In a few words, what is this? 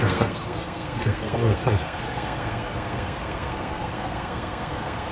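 room noise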